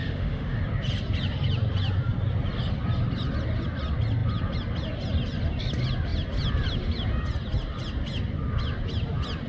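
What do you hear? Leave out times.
A large flock of crows cawing overhead: many short calls overlapping without pause, over a steady low rumble.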